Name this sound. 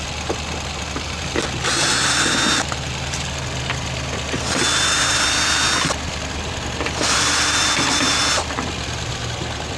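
cordless drill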